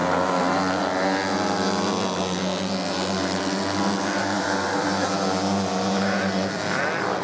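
Off-road motorcycle engines running on a sand race course: a steady engine drone with other bikes revving up and down over it, easing off a little near the end.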